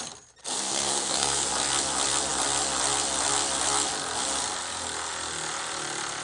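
Red cordless ratchet running a Nylock lock nut up a 5/16 carriage bolt from underneath to snug it, its motor whirring steadily for about six seconds, easing off slightly partway through and stopping abruptly near the end.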